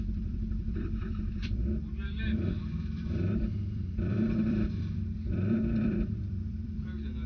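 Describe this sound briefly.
Mitsubishi Lancer Evolution IV's turbocharged four-cylinder engine idling, heard from inside the stripped rally cabin.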